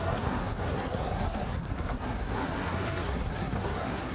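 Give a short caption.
Steady street traffic noise, a low rumble of passing cars, with wind buffeting the microphone.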